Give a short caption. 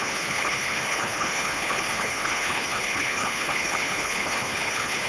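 Steady, even hiss like static, at constant loudness with no pitch or rhythm.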